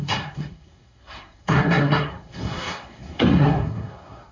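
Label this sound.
knocking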